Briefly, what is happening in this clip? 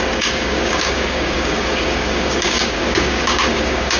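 Irregular sharp clicks and light knocks from the stock and battery being handled and fitted at an airsoft rifle's M4-style buffer tube, over a steady low hum.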